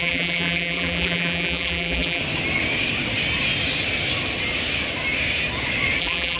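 A roosting colony of grey-headed flying foxes, a dense continuous chatter of many overlapping high calls from the trees.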